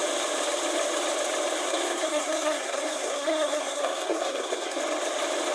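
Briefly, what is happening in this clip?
A Sonalika tractor's diesel engine drives a thresher, the two running together steadily as dried chickpea plants are fed in.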